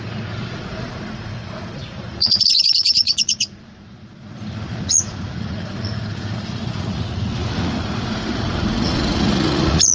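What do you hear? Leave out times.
Lovebirds calling.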